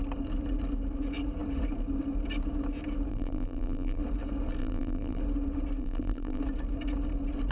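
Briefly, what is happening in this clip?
Steady rumble of a bicycle rolling over brick paving, picked up by a camera mounted on the bike, with a constant low hum under it.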